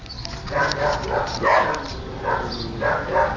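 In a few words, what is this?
puppy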